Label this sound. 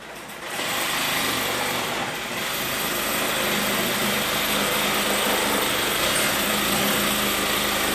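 motor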